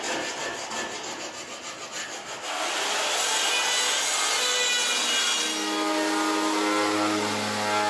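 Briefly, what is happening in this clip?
Jigsaw cutting through a brass sheet worktop, a fast rasping saw with brief breaks.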